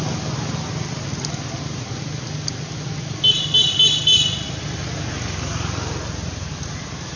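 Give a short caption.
Steady low outdoor rumble, like distant road traffic.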